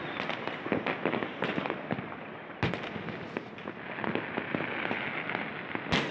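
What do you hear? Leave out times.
Diwali firecrackers and fireworks going off without pause: a dense stream of bangs and crackling.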